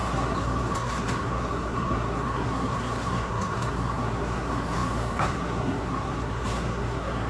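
Steady machine hum of a shop back room with a constant high whine, under light rustling and tapping of chip bags and cardboard boxes being handled. There is one sharp knock about five seconds in.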